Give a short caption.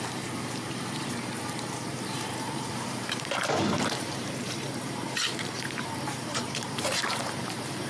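Metal ladle stirring soup in an aluminium pot: liquid sloshing.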